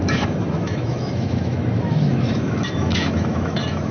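A metal scoop and sieve scraping and clanking against a large metal wok of popcorn, a few sharp strokes, over steady street noise.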